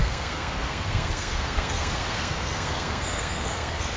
At Picnic Point in north Edmonds, there's a pedestrian walkway to the beach over the tracks that run along the waterfront, but there's no at-grade vehicle crossing, so the trains don't have to slow down or even blow their whistles as they zoom past. This short, short freight train -- about a dozen cars -- can be heard blowing its horn a couple miles down the tracks at the nearest grade crossing, and then nothing -- until suddenly it bursts around the corner, wheels singing at full volume as the tracks curve sharply around the point. Just as suddenly the train has passed, and gently recedes into the distance.
Snohomish County, Washington, United States of America